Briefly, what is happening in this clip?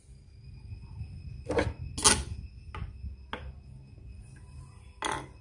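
A few short, sharp clicks and rustles of hands handling thread and parts at an industrial single-needle sewing machine while its needle is threaded.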